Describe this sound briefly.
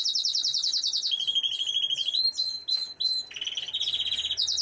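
Domestic canary singing.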